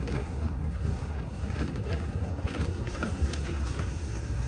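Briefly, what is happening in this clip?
Bicycle being ridden: a steady low rumble of tyres rolling on the path.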